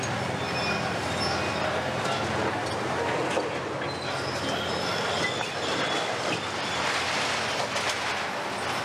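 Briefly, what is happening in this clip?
Demolition excavators tearing down a building: diesel engines and hydraulics running steadily under a continuous din of concrete and debris crashing, grinding and scraping.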